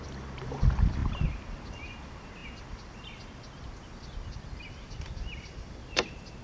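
Paddle knocked down onto a plastic sit-on-top kayak, a short cluster of loud knocks about half a second in. A bird calls with short repeated chirps throughout, and there is one sharp click near the end.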